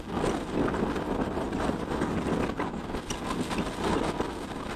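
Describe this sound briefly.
Wind and road noise from riding a bicycle on a concrete road, with irregular knocks and rattles as it rolls over the slab joints.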